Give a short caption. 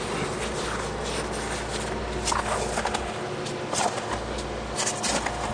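Gloved hands scooping damp castable refractory out of a plastic bucket and packing it into a metal furnace-base ring: irregular scrapes, rustles and soft knocks over a steady low hum.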